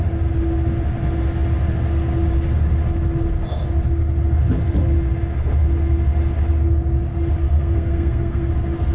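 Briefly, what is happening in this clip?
Locomotive running light, heard from inside the cab: a steady low rumble with a constant hum.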